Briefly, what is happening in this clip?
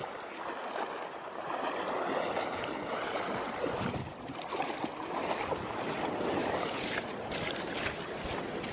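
Small surf washing and splashing against a plastic kayak's hull as it is brought in to land.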